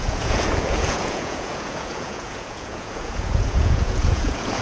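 Wind buffeting the microphone over choppy sea water slapping around a kayak. The wind rumble eases in the middle and picks up again after about three and a half seconds.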